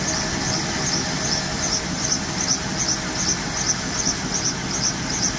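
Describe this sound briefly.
Kaman K-MAX helicopter running on the ground at idle: the T53 turboshaft whining steadily over the rumble of its intermeshing rotors turning.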